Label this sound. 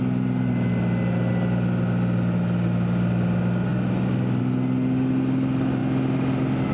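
diesel truck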